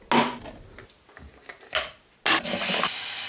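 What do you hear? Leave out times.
Kitchen handling sounds: sharp clicks and clunks of a cupboard door and a door handle.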